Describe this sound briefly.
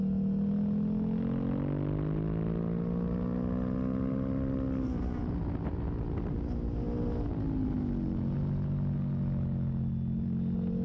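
Racing motorcycle engine at speed heard from on board, its pitch climbing as it accelerates and falling sharply again and again through gear changes and braking, over steady wind rush.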